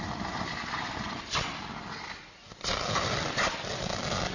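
High-voltage electrical arcing on an electric train's roof, where a fallen overhead power line is shorting across the pantograph sections. A continuous loud crackling buzz is broken by four sharp bangs, the first a little under one and a half seconds in and the last near the end.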